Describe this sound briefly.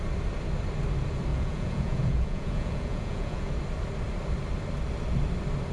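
Steady low cockpit rumble of a Boeing 737-800 taxiing with its CFM56 engines at idle thrust.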